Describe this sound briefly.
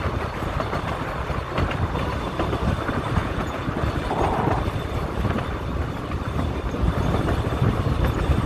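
Puffing Billy narrow-gauge steam train on the move, heard from one of its carriages: steady wheel-and-track noise and carriage rumble.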